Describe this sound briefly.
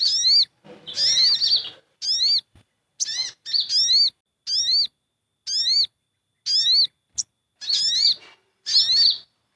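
Bird-lure recording of small sunbirds known locally as sogon (sogok ontong) and konin (kolibri ninja) calling in agitation. Rapid strings of short, high chirping notes are chopped by sudden breaks into silence.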